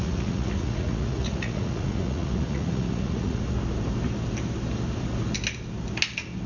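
Steady low hum of a running machine such as a fan or appliance, with a few light clicks near the end as the plastic case of an infrared thermometer is handled.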